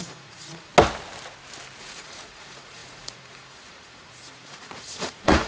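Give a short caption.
Rinaldi Calabria 700 g axe chopping into a log.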